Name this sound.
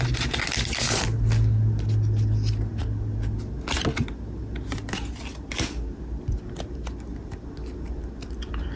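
foil wrapper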